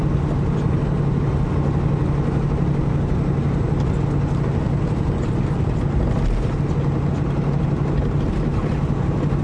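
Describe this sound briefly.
Steady engine drone and tyre-on-road noise of a vehicle cruising at highway speed, heard from inside the cab.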